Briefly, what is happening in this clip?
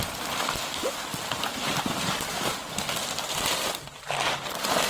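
Rustling and crackling of dry leaves and brush, as of something moving through undergrowth, with many short irregular crackles over a steady hiss.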